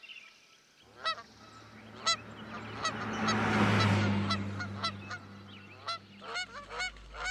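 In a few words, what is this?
goose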